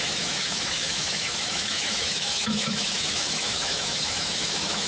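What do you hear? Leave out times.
Floured pork chops frying in hot oil in a cast iron skillet: a steady sizzle.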